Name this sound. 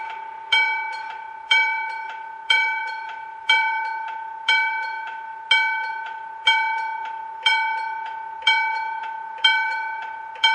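crossing bell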